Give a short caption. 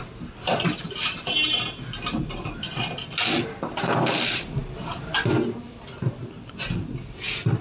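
Irregular clicks, knocks and rattles from a plastic-cased hot-roller laminating machine being handled and checked for a fault.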